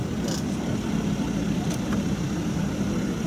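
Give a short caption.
Lamborghini Reventón's 6.5-litre V12 idling steadily, wavering a little in pitch.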